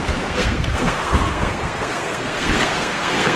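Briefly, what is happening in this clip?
Sea surf washing and foaming over jetty rocks in swells, with wind buffeting the microphone.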